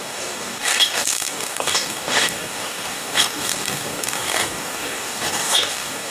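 A flat spatula scraping and knocking in a blackened metal pan as fried black spiders are scooped out: a series of short scrapes and clicks, loudest about a second in.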